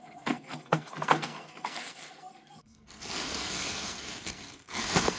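A parcel being handled and opened. There are scattered clicks and rustles at first, then from about three seconds in a dense, steady rustling and crinkling of packaging.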